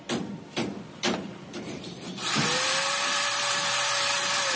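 Corded electric drill boring a hole through a PVC pipe wall with a long thin bit. The motor whine spins up about halfway through, runs steadily, and winds down just before the end. Before it there is a series of sharp taps, about two a second.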